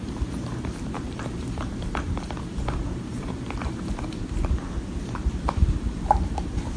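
Pit bull chewing and gnawing on something held between its paws, a run of irregular wet clicks and crunches.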